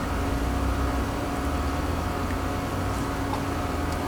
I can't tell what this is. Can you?
Soundscapes > Urban
The poolside courtyard of a condo complex on West Beach, Gulf Shores, Alabama. AC Hum, crickets, passing traffic (**Geolocation Note: Complex isn't on map, newer construction, marker is correct)